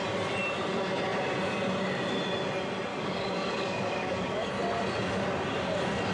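Double-stack intermodal well cars rolling past at speed: a steady, loud rumble of steel wheels on the rails, with a few brief, faint, high wheel squeals.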